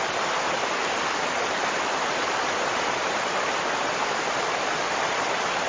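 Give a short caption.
Waterfall: many curtains of water falling down a cliff into a pool, giving a steady, unbroken rushing.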